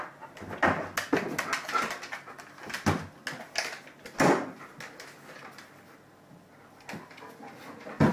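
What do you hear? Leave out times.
Wooden kitchen drawers and cabinet doors being pushed shut by a dog's nose: a series of about ten sharp knocks and bumps, a few of them in quick pairs.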